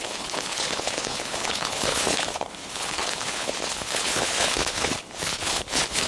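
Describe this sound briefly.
Close-up ASMR trigger sounds: crackly rubbing and scratching right against the microphone in quick repeated strokes.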